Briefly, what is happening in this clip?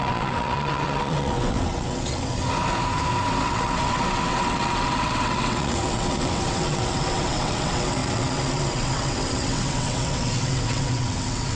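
City bus engine running, heard from inside the bus cabin with the windows open: a steady low rumble throughout.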